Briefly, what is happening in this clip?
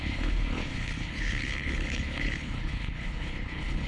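Dirt bike engine ridden hard, revving up and easing off over and over as the rider works the throttle and shifts, with brief drops in loudness where the throttle is rolled off.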